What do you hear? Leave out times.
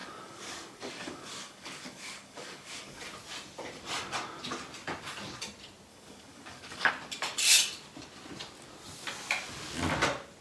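Wallpaper being trimmed and handled by hand: scattered small clicks, scrapes and paper rustles.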